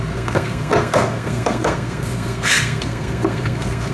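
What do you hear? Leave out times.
Trixie Poker Box plastic treat-puzzle boxes knocked by a dog's nose and tongue: a few light, separate clicks and clacks.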